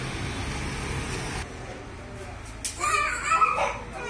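Steady street traffic rumble and hiss that cuts off abruptly about one and a half seconds in. Near the end a high-pitched child's voice speaks or calls out, the loudest sound.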